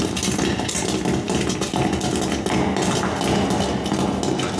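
Film Foley track of marching troops: many footsteps mixed with the rattle and clack of stormtrooper armour moving, a dense, continuous clatter of short knocks and clicks.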